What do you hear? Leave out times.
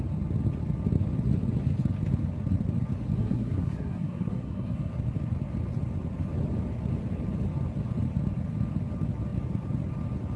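Delta IV Heavy's three RS-68 engines in ascent: a steady low rumble that slowly fades as the rocket climbs away.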